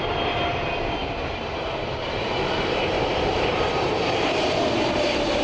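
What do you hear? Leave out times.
Boeing 777 twin-engine jetliner on approach to land, its turbofan engines growing steadily louder as it nears.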